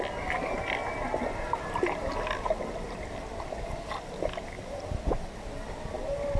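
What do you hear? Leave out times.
Muffled water gurgling and sloshing heard through a camera submerged in a shallow ray pool, a steady wash with scattered small clicks and knocks.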